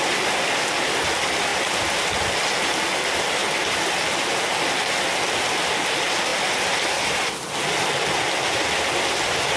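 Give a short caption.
Steady rain falling on a wet tiled courtyard floor and potted plants: an even hiss of drops with no letup.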